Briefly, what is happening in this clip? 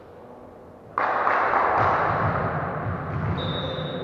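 Indoor volleyball match in a sports hall.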